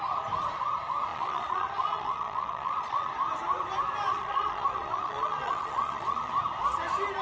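Police vehicle siren on a fast yelp, sweeping up and down about four times a second without a break.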